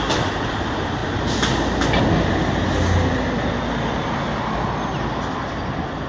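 Steady road traffic noise from a busy multi-lane city road, cars and buses passing, with a few short clicks in the first two seconds.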